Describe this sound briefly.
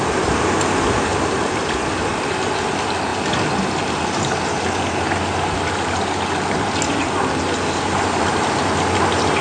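Oil sizzling and bubbling steadily around a whole chicken frying in a steel pan on an induction cooker.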